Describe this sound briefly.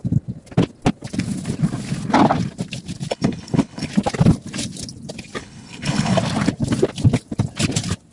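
Washing dishes by hand at a stainless-steel sink: pots, cups and utensils knocking and clinking irregularly, with the tap running at times.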